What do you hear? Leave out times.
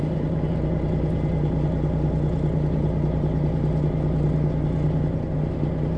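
Semi truck's diesel engine running steadily at low speed while maneuvering.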